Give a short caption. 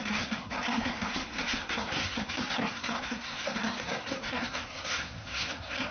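Shredded paper bedding rustling and crackling as a corgi puppy walks and noses through it, a dense run of small sharp crackles.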